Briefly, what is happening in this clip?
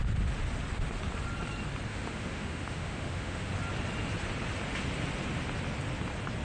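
Steady typhoon rain falling, with scattered individual drops.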